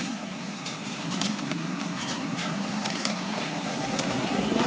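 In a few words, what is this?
dry leaves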